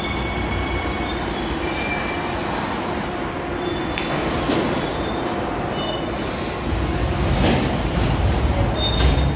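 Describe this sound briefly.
Seoul Line 3 GEC chopper-control subway train braking to a stop at the platform. Its motor whine falls in pitch as it slows, over a rumble that fades away.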